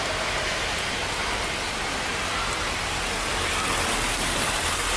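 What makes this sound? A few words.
traffic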